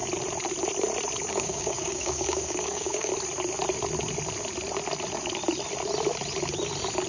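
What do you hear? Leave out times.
Spring water gushing up out of the ground and flowing steadily, a continuous rushing gurgle, with a constant high-pitched insect chorus over it.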